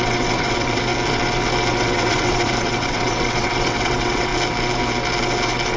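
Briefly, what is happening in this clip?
A power tool fitted with a countersink bit runs with a steady whine while it cuts an eye socket into a hard super glue and baking soda lure body.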